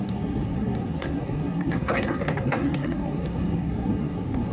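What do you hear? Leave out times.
Mukbang eating sounds.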